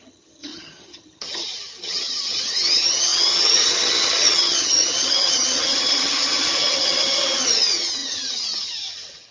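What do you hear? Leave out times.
Electric hand drill boring a hole at a punch-marked centre point, in three runs with short pauses between, its high whine rising and falling in pitch as it spins up, loads and winds down.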